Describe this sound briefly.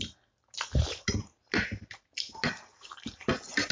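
Two people eating soupy momos close to the microphone.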